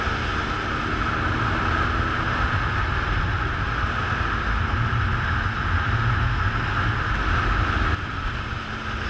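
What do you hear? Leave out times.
BMW R1200S boxer-twin engine running under way, heard under a steady rush of wind and road noise.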